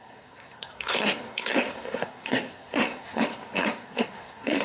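Crunchy pretzels, dipped in hummus, being chewed close to the microphone: a run of about eight or nine sharp crunches, roughly two a second, starting about a second in.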